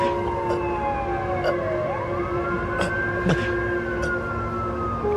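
Emergency-vehicle siren wailing slowly: its pitch slides down, swings back up about one and a half seconds in, and falls again. A few sharp clicks sound over it, the loudest about three seconds in.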